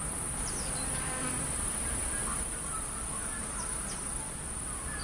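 Steady high-pitched drone of insects, with a few faint short chirps over it.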